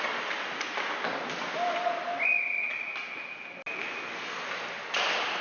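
Ice hockey arena crowd noise: spectators' chatter and rink sounds. About halfway through, a steady high tone is held for about two seconds.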